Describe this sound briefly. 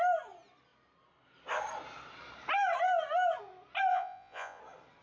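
Beagle puppy barking and yipping in short bursts.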